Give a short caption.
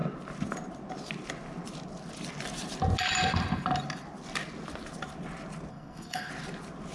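Metal pushrod tubes for an air-cooled VW engine being handled and set down on the workbench while rubber seals are pushed onto their ends: a few separate light knocks and clinks over quiet rubbing.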